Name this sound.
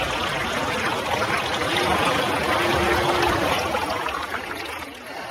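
water splashing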